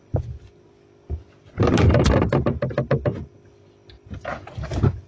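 A quick run of clattering knocks and rattles, gear being handled in a boat, starting about two seconds in and lasting over a second, then a few softer knocks near the end. Under them is a faint steady hum.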